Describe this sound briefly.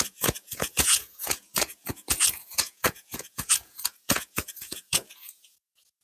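Tarot cards being shuffled by hand.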